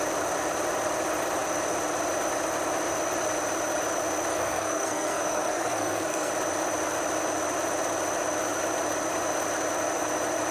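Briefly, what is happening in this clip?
Milling machine running with a spiral end mill cutting into a clamped steel bar: a steady machining drone with a constant high whine over it.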